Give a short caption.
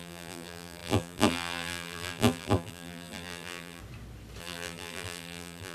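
Sharp clicks and taps of a hard plastic trading-card holder being handled and closed.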